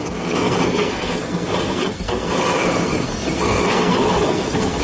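A planchette sliding across a Ouija board, a continuous rough scraping that swells and eases as it moves between letters.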